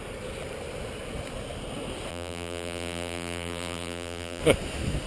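Steady wind buffeting the microphone over waves breaking on a rocky beach. Near the end there is a sharp knock with a quick falling scrape, then a smaller one.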